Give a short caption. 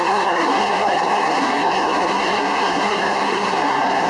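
Farm tractor's engine running steadily.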